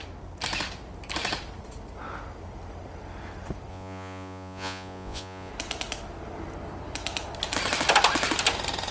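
Airsoft guns firing in short bursts of rapid pops. There are two bursts near the start, a few single shots in the middle, and a longer, loudest burst near the end.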